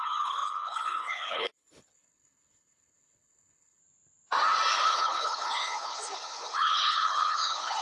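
Women's football broadcast field sound with voices, which cuts out abruptly under two seconds in. Near silence follows with a faint steady high tone and a single click. From about four and a half seconds the field sound returns loud, thick with high-pitched shouts.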